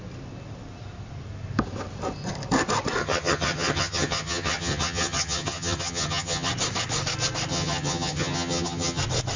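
Abrasive paper rubbed fast back and forth over the rusted steel blade of sewing thread snips to scour off rust. The scraping starts about one and a half seconds in and keeps an even rhythm of about five strokes a second.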